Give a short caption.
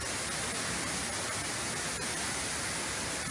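A tall waterfall: a steady, even rush of falling water.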